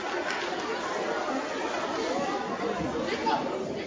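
Several voices talking at once, an overlapping chatter with no single clear speaker.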